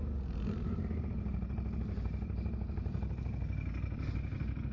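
Can-Am ATV engine working under load in deep mud: the revs drop at the start, then it settles into a steady low chugging. A steady high whine joins about a second in.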